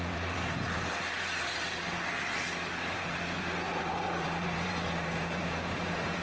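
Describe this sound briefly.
A steam train running.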